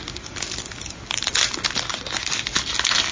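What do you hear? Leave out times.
Trading-card pack wrappers being torn open and crinkled by hand.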